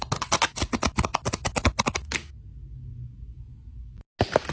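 Rapid small clicks and crinkles from tweezers picking at a glossy sticker sheet, several ticks a second. They stop about two and a half seconds in, and a few more clicks come near the end.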